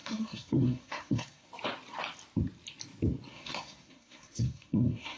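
Hands kneading a wet meatloaf mixture of raw ground beef, egg, milk and breadcrumbs in a mixing bowl: irregular soft squelches, about one or two a second.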